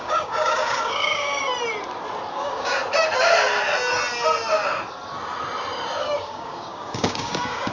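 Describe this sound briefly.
Chickens in a poultry house.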